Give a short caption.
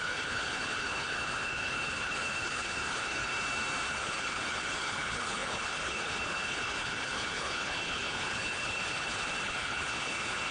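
Jet engine of a jet-powered drag car running on the strip: a steady high-pitched whine with several held tones over a dense rush.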